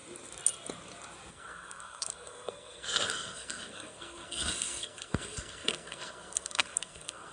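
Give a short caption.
Close-miked mouth sounds of eating a wet, creamy paste: sharp lip smacks and wet clicks with chewing.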